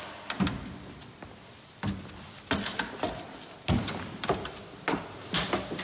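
Footsteps and knocks on wooden steps and a wooden access door: a series of about a dozen irregular thuds, the loudest one right at the start.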